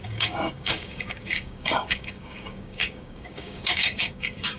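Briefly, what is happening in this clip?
Rusty vintage Shear Magic three-blade grass shears being worked open and shut by hand: a run of irregular metal clicks and short scrapes from the blades and pivot joints.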